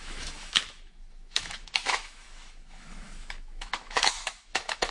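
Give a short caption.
Clicks and clacks of a Tokyo Marui CAR-15 airsoft electric rifle being handled in a reload: the magazine is swapped at the magazine well and the charging handle is worked. The clicks come in several quick groups.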